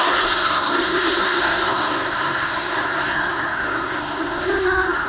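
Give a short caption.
Small quadcopter's brushless motors and DAL 5045 propellers spinning up, a steady whine whose pitch steps up and down with the throttle.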